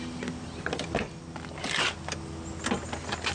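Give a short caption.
Several sharp clicks and knocks from the open driver's door of a 1996 Corvette Grand Sport being handled, over a steady low hum.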